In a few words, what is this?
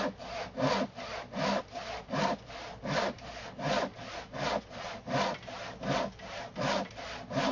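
handsaw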